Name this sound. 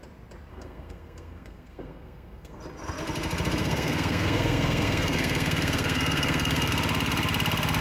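scooter engine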